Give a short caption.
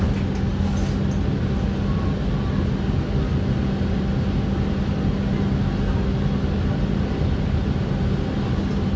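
Toronto streetcar running between stops.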